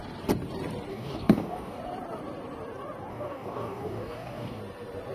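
Two sharp knocks about a second apart, the second louder, followed by faint background voices.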